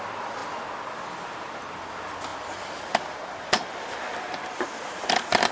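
Steady background noise with a few sharp knocks and clicks: two about three seconds in and a short cluster near the end.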